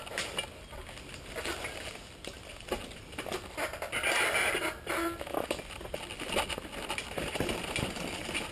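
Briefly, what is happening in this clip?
Mountain bike rattling over a rough, rocky downhill trail.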